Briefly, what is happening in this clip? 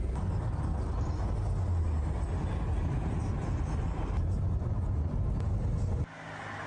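Car driving, a loud steady low road rumble.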